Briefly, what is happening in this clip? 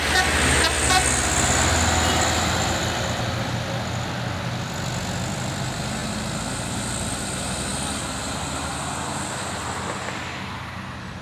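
Diesel engine of a heavy tractor-trailer hauling a loaded double-container trailer, labouring steadily at low speed up a steep hill.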